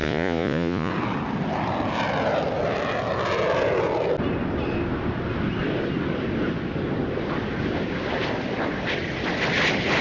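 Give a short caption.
US Navy F-5N Tiger II fighters, each powered by twin J85 turbojets, running at takeoff power on their takeoff roll.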